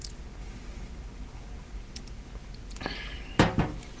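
A tea mug being set down: two sharp knocks less than a second apart near the end, just after a short rustle, with a few faint clicks earlier in an otherwise quiet room.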